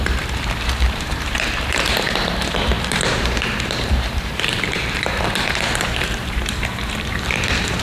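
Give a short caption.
Several cats crunching dry kibble from a metal tray: a dense, irregular patter of sharp crunches and clicks.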